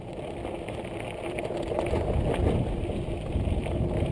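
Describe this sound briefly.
Mountain bike rolling over a loose gravel track: tyres crunching on stones, with the frame and parts rattling in a dense run of small clicks.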